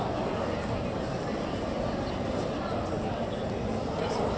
Götgatan, Evening
Götgatan in the middle of the street for World Listening Day 2011.